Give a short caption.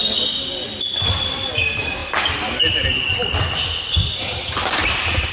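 Badminton rallies on a wooden sports-hall floor: rackets striking shuttlecocks with sharp cracks, sneakers squeaking in short high chirps, and feet thudding on the court, all ringing in a large hall. Voices murmur beneath.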